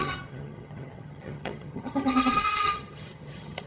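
A goat bleating twice: a short call at the start and a longer call of about a second, two seconds in.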